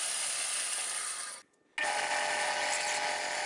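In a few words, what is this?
bandsaw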